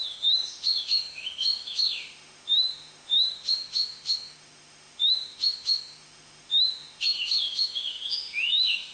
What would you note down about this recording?
cincia nel parco del roccolo (giugno 2003)